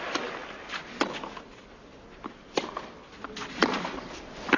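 Tennis serve and baseline rally on clay: sharp pops of racket strings hitting the ball about once a second, the loudest near the end, with fainter ball bounces between them over a hushed stadium crowd.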